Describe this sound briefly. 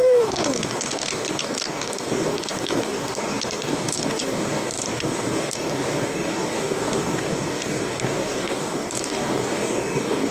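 Scattered sharp clicks and crunches of hard objects being handled.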